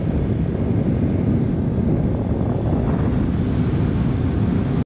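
Steady wind rush on the microphone from a motorcycle riding at speed, heavy in the low end with no clear engine note; it cuts out for a split second near the end.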